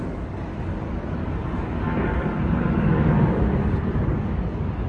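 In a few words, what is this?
vehicle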